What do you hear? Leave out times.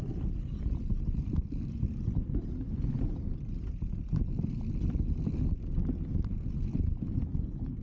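Wind buffeting the microphone along with rumbling tyre and trail noise from a mountain bike being ridden, broken by scattered small knocks and rattles.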